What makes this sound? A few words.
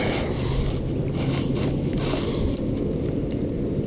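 fish handling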